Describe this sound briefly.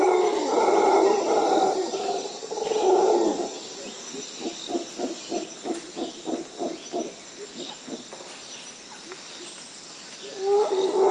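Deep, rough roaring calls from a large animal.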